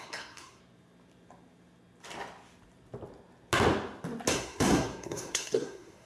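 A metal spoon knocking and scraping against a ceramic bowl as thick pepper paste is scooped into it, with a run of sharp knocks starting a little past halfway.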